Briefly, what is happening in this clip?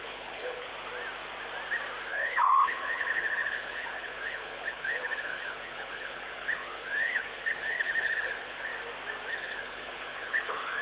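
Night-time wild animal calls.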